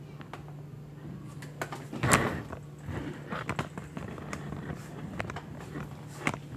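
Handling knocks and clicks from a camera on a makeshift tripod being moved and repositioned, the loudest knock about two seconds in and several more near the end, over a steady low hum.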